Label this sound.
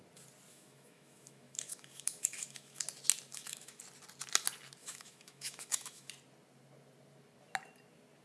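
foil wrapper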